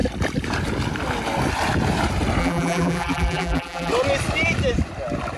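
A person wading quickly into a shallow pond, legs churning and splashing through knee-deep water in a steady wash of sloshing.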